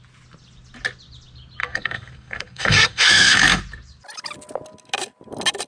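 Cordless drill driving a 1.5-inch screw into a pine 2x4 frame: a loud run of about a second, roughly three seconds in, after a few shorter spurts. Sharp clicks and knocks of the drill and hardware being handled follow.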